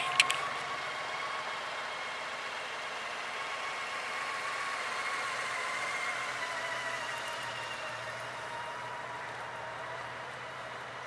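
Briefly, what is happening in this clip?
A 2005 Honda Gold Wing trike's flat-six engine idling steadily just after being started.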